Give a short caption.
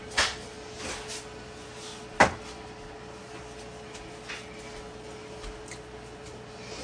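A few sharp knocks and clatters.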